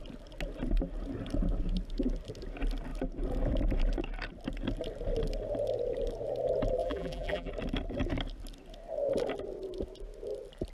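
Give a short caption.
Underwater sound picked up through a waterproof action-camera housing.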